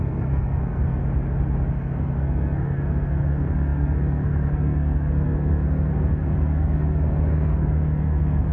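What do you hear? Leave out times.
Yamaha MX King 150's single-cylinder four-stroke engine running while the motorcycle is ridden along the road, heard from a phone mounted on the handlebars.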